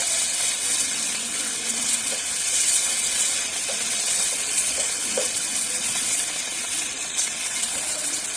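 Aerosol chain-lube spray hissing steadily through a thin extension straw as lube is laid onto the O-rings along the side of a motorcycle drive chain.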